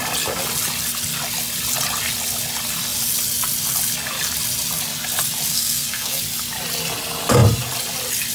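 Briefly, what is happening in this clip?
Tap water pouring into a large metal pot of water while a hand swishes salted fish in it, rinsing off the brine: steady running and splashing water. A few short knocks.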